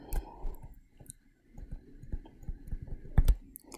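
Stylus tapping and clicking on a tablet screen while a word is handwritten. The clicks are faint and irregular, with a sharper pair about three and a half seconds in.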